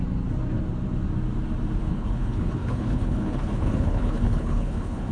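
Steady diesel engine drone and road noise of a 4-tonne truck cruising on an expressway, heard from inside its cab.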